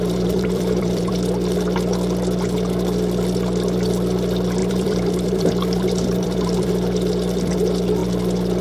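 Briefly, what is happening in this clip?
Aquarium filter running: a steady trickle of falling water over a constant low hum.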